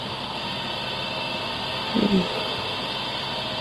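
Steady background hiss of room noise, with one short low vocal sound from a person, falling slightly in pitch, a little after halfway.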